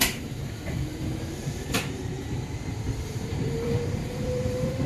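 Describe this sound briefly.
Electric train running, heard from inside the car: a low rumble under a motor whine that slowly rises in pitch as the train gathers speed.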